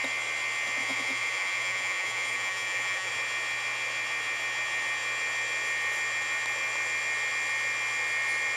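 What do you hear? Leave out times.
A steady, high-pitched insect drone that holds unchanged throughout.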